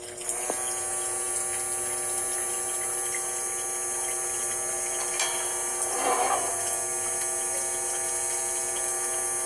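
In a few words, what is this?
water pump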